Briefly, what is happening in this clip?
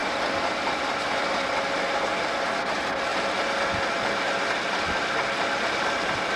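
Southern Pacific EMD GP9 diesel locomotives running at about 25 mph, heard from a vehicle pacing alongside: a steady engine drone over rolling and road noise. Low thumps come now and then, from a flat spot on one locomotive wheel.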